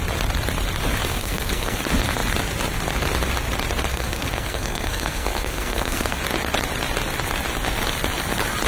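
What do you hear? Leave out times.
Steady rain pelting pavement: a dense, even hiss dotted with the ticks of single drops.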